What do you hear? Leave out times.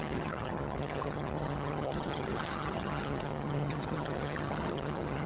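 Shallow surf water sloshing and lapping around a wading angler, with wind on the microphone.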